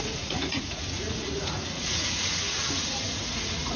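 Butter sizzling as it melts and bubbles in a hot non-stick pan, a steady hiss that grows louder about halfway through.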